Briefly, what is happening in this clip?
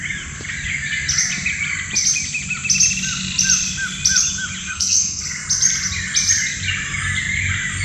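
Amazon rainforest birds calling, several at once, some in quick runs of repeated notes, over a steady high-pitched hum and a low rumble.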